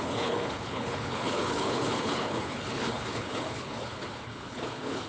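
Freight train of hopper and tank wagons rolling away along the track, its wheels rumbling and clicking on the rails. The sound fades gradually from about two seconds in.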